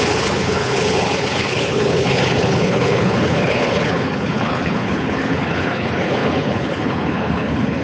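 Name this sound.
freight train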